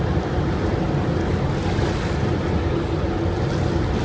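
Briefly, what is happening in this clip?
Small waves lapping on a sandy riverbank with wind buffeting the microphone, over a steady low hum.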